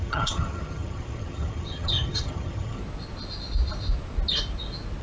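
Budgerigar chirping in short, high calls spaced a second or so apart, with a brief warble a little past the middle and the loudest chirp near the end.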